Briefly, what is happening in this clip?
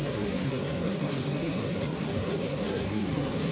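Cabin noise of an Embraer E190 airliner taxiing: its two General Electric CF34 turbofan engines running steadily at low taxi power, heard from inside the cabin over the wing. A constant low rumble with a steady tone sits over it, unchanging throughout.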